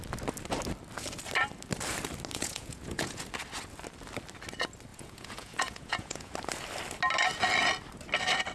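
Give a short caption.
Stone on stone: rocks and a flat slate slab clinking and knocking against the rocks of a fire ring as they are set in place.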